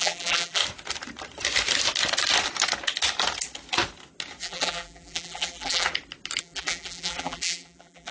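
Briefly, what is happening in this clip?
Stiff plastic toy packaging being opened by hand: a clear blister pack and small plastic accessory bags crackling and clicking in quick, irregular bursts.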